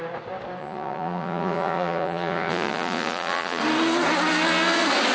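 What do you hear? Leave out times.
Race car engine at high revs accelerating up a hillclimb course, the pitch dropping at each upshift and climbing again as it pulls through the gears.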